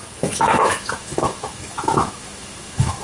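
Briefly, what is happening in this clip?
Large dog gnawing on a big bone: irregular crunches and scrapes of teeth on bone.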